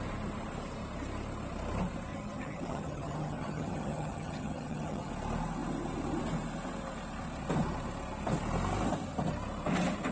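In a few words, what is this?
backhoe engine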